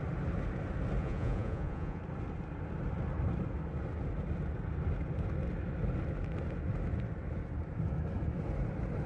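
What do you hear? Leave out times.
Steady road and engine noise heard inside a car's cabin at highway speed.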